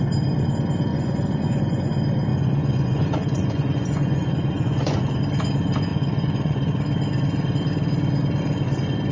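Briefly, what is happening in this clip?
Portable band sawmill's engine running steadily.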